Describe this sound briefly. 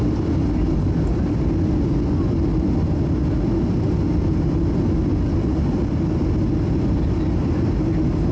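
Steady cabin noise inside a Boeing 757-200 on approach to landing: the low drone of the jet engines and the rush of air over the fuselage, even and unbroken, with a faint steady whine on top.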